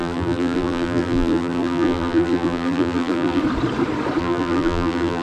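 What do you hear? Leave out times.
Small rocky stream running steadily over stones, an even rush of water.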